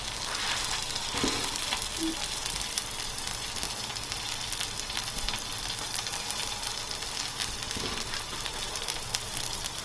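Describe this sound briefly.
Marinated vegetable skewers sizzling in a little olive oil on an electric griddle: a steady frying hiss with a few scattered small pops.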